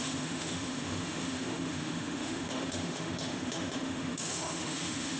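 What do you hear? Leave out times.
Spatula stirring mustard paste and tomato frying in oil in a wok over a low flame: a steady sizzle.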